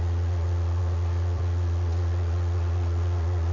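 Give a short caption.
A steady low hum with a few faint steady tones above it, unchanging in level.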